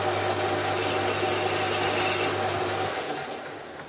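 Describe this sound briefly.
Metal lathe running, its chuck spinning an off-centre workpiece: a steady motor hum under a broad mechanical whir from the spindle and gears.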